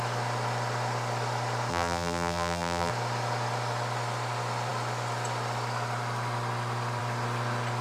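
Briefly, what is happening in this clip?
Small metal lathe running at a steady speed with a constant motor hum as a tailstock drill is fed into a white Delrin part.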